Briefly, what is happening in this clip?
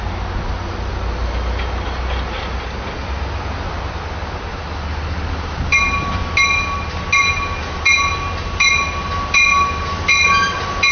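NJ Transit commuter train rolling slowly into the station over a steady low rumble.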